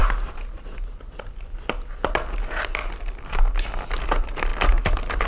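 Clear plastic blister packaging crinkling and clicking under hands trying to pry it open, with a sharp click just after the start. The pack is not giving way by hand.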